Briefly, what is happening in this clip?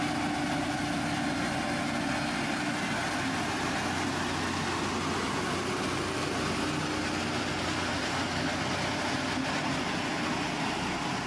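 Heavy road-building machinery's diesel engine running steadily under load.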